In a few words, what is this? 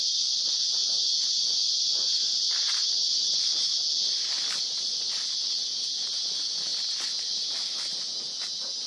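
insects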